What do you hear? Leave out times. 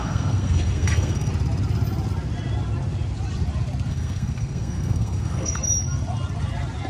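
Busy street ambience: motorbikes and scooters running past under a steady low rumble, with people talking around the stall.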